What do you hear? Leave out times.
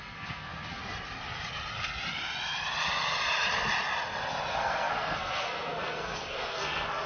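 Turbine engine of a radio-controlled model jet flying past.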